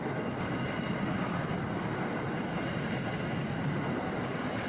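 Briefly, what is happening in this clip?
Container wagons of a long freight train rolling past at close range: a steady rumble and clatter of steel wheels on the rails, with thin steady high tones over it.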